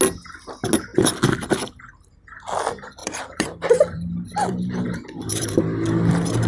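Two people chewing mouthfuls of puri with curry: wet mouth smacks and short clicks coming quickly and irregularly, with a brief pause about one and a half seconds in.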